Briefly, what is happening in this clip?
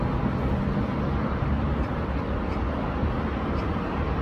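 Rushing water of a rain-swollen city stream, a steady, even rush.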